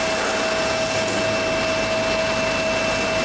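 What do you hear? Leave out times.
Fermat WFT 13 CNC bed milling machine drilling with a 21 mm carbide insert drill through its micro indexing milling head, flood coolant spraying at the cut.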